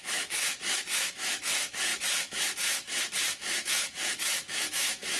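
Root end of a paper-covered foam wing panel rubbed back and forth on sandpaper glued to a plywood board: fast, even sanding strokes, about four a second, shaping the wing root to the dihedral angle.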